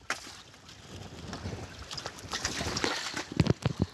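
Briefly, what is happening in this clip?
Wind buffeting the microphone in gusts.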